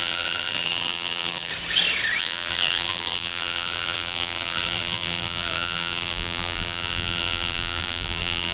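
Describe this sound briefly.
Radio-controlled drift car's high-pitched drivetrain whine, sliding up and down in pitch as the throttle is worked.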